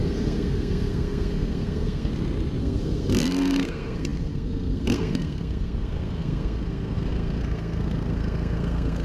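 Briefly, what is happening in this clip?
2005 Suzuki RM-Z450's single-cylinder four-stroke engine under way, revving up and easing off again and again as the bike is ridden.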